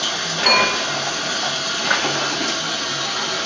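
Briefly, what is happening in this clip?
Cockatiel's beak pecking and tapping at the hard plastic lid of a food tub, irregular sharp taps and clicks, as the bird tries to get inside.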